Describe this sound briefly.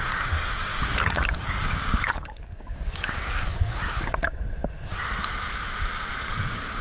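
Steady rush of an underground waterfall pouring into a cave pool.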